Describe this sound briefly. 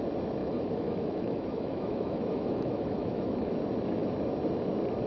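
Steady rushing noise of surf breaking on a sandy beach.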